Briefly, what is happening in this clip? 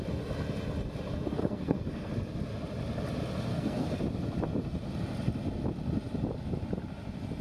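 Komatsu crawler dozer's diesel engine running steadily under load as it pushes ash and burnt debris.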